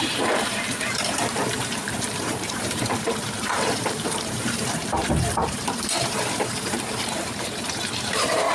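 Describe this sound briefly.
Steel spoon stirring chicken and potato curry in a metal pot on a gas stove, scraping and clicking against the pot, with a few louder knocks, over the steady sizzle of the cooking curry.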